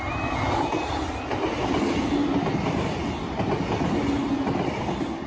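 Class 156 diesel multiple unit running past close by, its noise building about half a second in and easing near the end. The level crossing's two-tone alarm sounds behind it at the start.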